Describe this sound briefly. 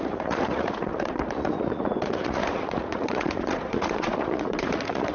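Many fireworks and firecrackers going off at once across a city: a dense, unbroken din of overlapping crackles and distant bursts, with frequent sharp nearer bangs standing out.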